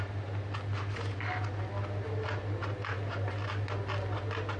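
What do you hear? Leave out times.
A craft knife blade cutting slowly through corrugated cardboard along a circle, making irregular short clicks and scratches. A steady low hum runs underneath, with faint wavering tones in the background.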